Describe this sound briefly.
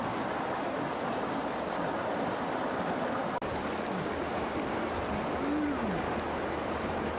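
Shallow river running over rocks: a steady rushing of water.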